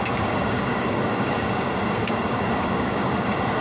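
Steady noise heard from inside a stopped car, with two faint clicks, one near the start and one past the middle.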